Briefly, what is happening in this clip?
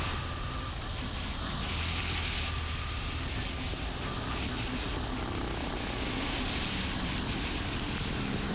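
Motorcycle underway: a steady loud rumble of the engine mixed with wind buffeting on the microphone and road noise.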